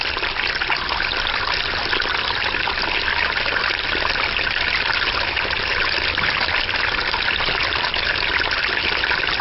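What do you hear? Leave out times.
Water trickling and splashing steadily, a dense hiss full of tiny drips and splashes.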